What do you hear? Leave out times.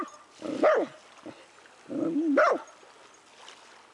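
A potcake dog barking and yipping in quick bunches of short calls.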